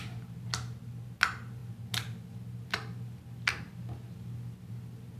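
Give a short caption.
Clear homemade slime pressed and poked with the fingertips, giving off sharp clicks.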